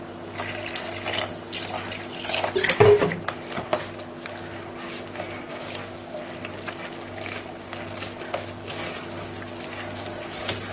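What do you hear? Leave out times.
A spoon stirring flour and water into a thick, wet batter in a plastic tub, with scattered knocks and scrapes against the tub's sides.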